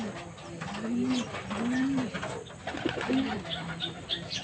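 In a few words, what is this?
dove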